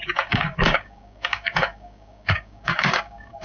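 Typing on a computer keyboard: about seven separate keystrokes, irregularly spaced, with the loudest stroke near the end.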